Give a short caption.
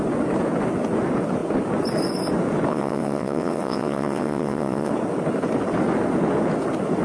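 Mountain bike rolling fast down a rough gravel dirt road.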